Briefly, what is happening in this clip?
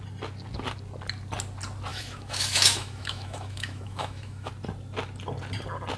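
Close-miked eating of noodles and meatballs: chewing and biting with many small wet mouth clicks over a steady low hum.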